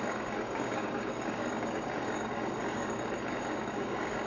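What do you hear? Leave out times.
Honey extractor running with a steady mechanical hum.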